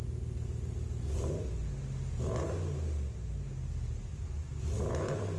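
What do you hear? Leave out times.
A 5.7 L Hemi V8's exhaust, fitted with a mid-muffler delete but still on its stock resonators, running just after a cold start.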